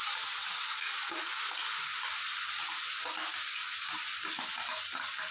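Mashed bean paste going into hot mustard oil in a non-stick pan, the oil sizzling steadily, with frequent short scrapes and taps as the paste is scraped out of a steel bowl into the pan.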